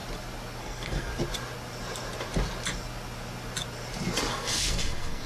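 Carving-knife tip cutting small details into wood: scattered light clicks and ticks as it pricks out the eye pupils, with one longer, louder scraping cut near the end. A steady low hum lies underneath.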